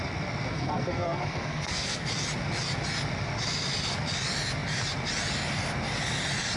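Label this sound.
aerosol spray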